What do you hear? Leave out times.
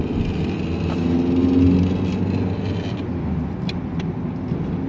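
Steady engine and road rumble heard inside a moving car's cabin, with a few scattered light ticks.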